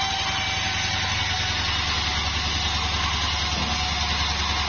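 Bandsaw 36 band sawmill running steadily: a low, pulsing engine drone under an even hiss, with a faint high tone.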